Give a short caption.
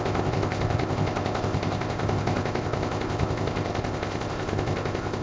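CNY E900 computerized embroidery machine stitching a design, a fast, steady clatter of needle strokes. It is a test run after a mainboard replacement, with the machine running smoothly.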